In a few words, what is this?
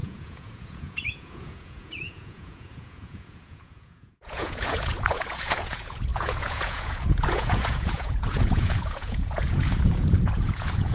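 footsteps in water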